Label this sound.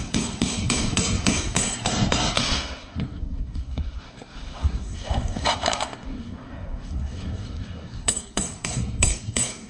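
hammer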